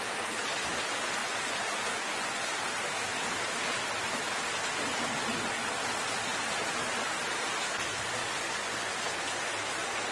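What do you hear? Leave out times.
Steady rain falling on leafy foliage, an even hiss throughout.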